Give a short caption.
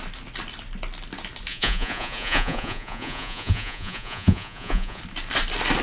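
Foil trading-card pack wrappers crinkling and crumpling in the hands, an irregular run of crackles throughout.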